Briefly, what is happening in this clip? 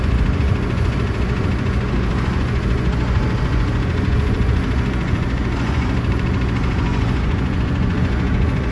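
Case 70XT skid steer loader's diesel engine running steadily under load while it handles a lumber stack.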